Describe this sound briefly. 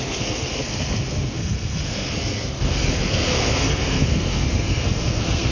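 An RC truck driving fast over desert sand, heard from a camera riding on it: wind rushes over the microphone above the motor and the tyres churning sand.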